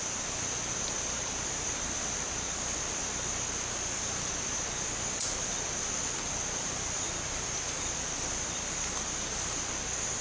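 Steady chorus of Amazon rainforest insects at dusk: a continuous high-pitched trill with no break. A single sharp click sounds about five seconds in.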